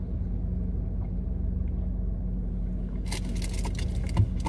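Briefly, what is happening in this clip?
Steady low engine hum inside a car's cabin.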